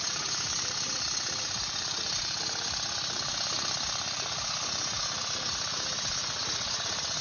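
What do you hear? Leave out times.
Small engine of a walk-behind two-wheel tractor (power tiller) running steadily with a rapid, even knocking beat as it works a muddy rice paddy.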